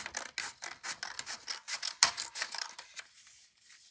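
Scissors cutting through a sheet of paper: a quick run of crisp snips and rasps, with one sharper snip about two seconds in, stopping about three seconds in.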